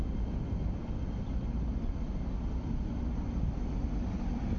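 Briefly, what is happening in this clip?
A two-car CRRC-built MTR Light Rail Phase 5 train rolling slowly past and away on its track: a steady rumble of wheels on rail and running gear.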